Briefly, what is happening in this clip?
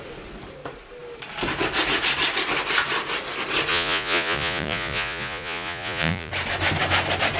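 A cloth rag scrubbed back and forth over a painted canvas, working the paint into the surface in long spells of fast strokes broken by a couple of short pauses, with occasional dull knocks.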